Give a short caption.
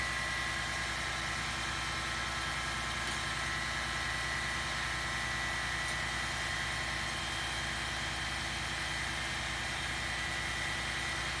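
Skip-loader truck's diesel engine idling steadily.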